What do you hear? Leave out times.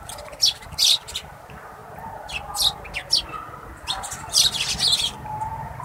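Small birds chirping in quick, irregular bursts in the background.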